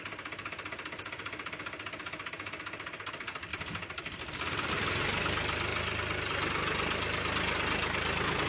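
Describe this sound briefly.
Mahindra Yuvo 275 DI tractor's three-cylinder diesel engine running.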